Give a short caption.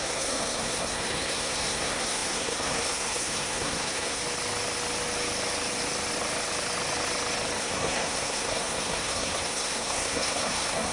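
Eurocopter EC135 P2 helicopter's twin turbine engines and rotor running steadily while it sits on the ground before takeoff: a steady turbine whine over loud, even rushing noise.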